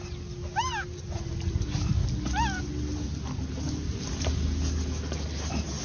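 Baby monkey giving short, high, faint calls, each rising then falling in pitch, three times.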